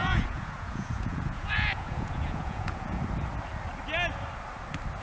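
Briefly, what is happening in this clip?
Distant, wordless shouted calls from people around a soccer field.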